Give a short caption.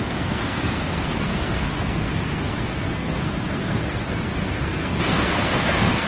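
Steady rush of whitewater pouring over Ohiopyle Falls and through the rapids below it on the Youghiogheny River.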